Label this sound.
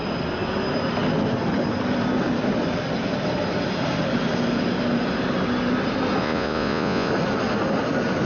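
tram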